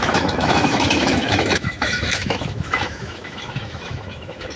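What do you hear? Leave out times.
Small steel-wheeled 15-inch gauge rail wagon rolling along the track.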